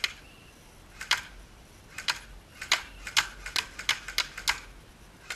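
Airsoft gun shooting: about fifteen sharp, light ticks at uneven intervals, some in quick pairs, bunched most densely between about 3 and 5 seconds in.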